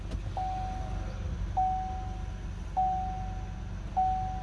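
The Buick Lucerne's dashboard warning chime sounds four times, a single clear tone about every 1.2 seconds that fades after each strike. Under it the car's engine idles with a low, steady rumble.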